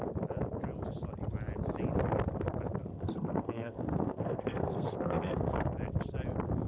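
Wind buffeting the microphone, a loud, gusting rumble that persists throughout, with a voice partly buried under it.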